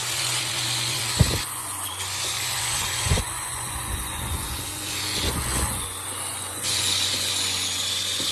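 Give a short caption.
A power tool's spinning wire wheel scrubbing rust and grime off an old steel exhaust muffler.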